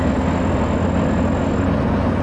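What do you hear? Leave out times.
The rear of a CSX container freight train rolling past and pulling away.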